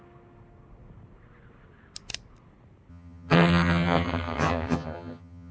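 Revolver gunshot: two sharp clicks about two seconds in, then a single loud shot about a second and a half later that rings on for about two seconds before cutting off.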